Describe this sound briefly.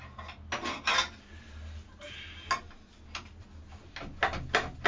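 Metal parts clinking, knocking and scraping as a marine diesel's gearbox bell housing is worked loose and eased off its guide pin.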